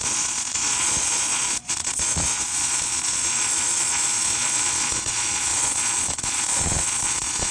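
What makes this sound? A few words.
MIG welder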